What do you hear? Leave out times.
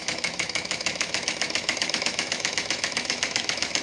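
Homemade solenoid engine running.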